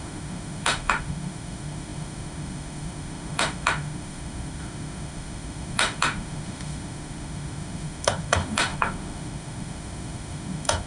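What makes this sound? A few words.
clicks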